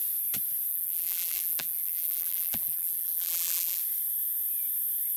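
A few dull, irregularly spaced thuds of a wooden digging stick striking the forest soil as a post hole is dug, with a brief rustle about three and a half seconds in. A steady high-pitched drone of rainforest insects runs underneath.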